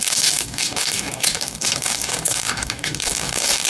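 Foil trading card pack crinkling in the hands as it is pulled open: a quick, irregular run of crackles.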